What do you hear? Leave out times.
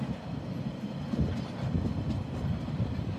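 Empty log wagons of a freight train rolling past, a steady rumble of steel wheels on the rails.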